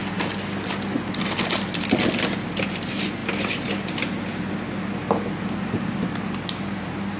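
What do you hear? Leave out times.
Scattered light clicks and taps.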